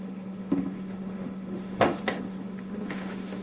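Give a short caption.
Hands handling a cardboard product box, with a few short taps and knocks.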